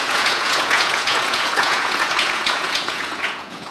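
An audience applauding, many hands clapping together, dying away near the end.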